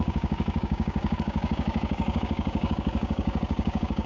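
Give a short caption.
Yamaha XT660 Ténéré's single-cylinder four-stroke engine idling steadily through a LeoVince aftermarket exhaust with the dB killer fitted.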